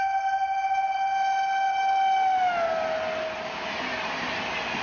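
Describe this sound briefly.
WAP7 electric locomotive's horn sounding as the express passes at about 130 km/h.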